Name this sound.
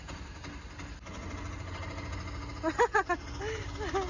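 vehicle engine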